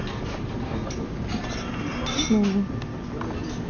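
Tableware clinking: cutlery, plates and glasses being handled, over a steady low background hum. A short voice comes in about two and a half seconds in.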